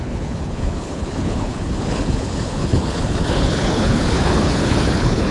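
Sea waves breaking and washing over shoreline rocks, with wind rumbling on the microphone. The surf grows louder about halfway through as a wave crashes against the rocks.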